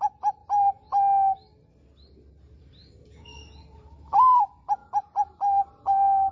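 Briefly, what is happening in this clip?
Zebra dove (perkutut) of Bangkok–local crossbred stock singing two cooing phrases.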